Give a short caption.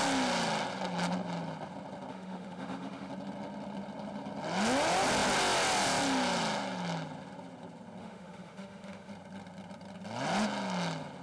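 Ford GT40 replica's V8 idling through its centre-exit exhaust.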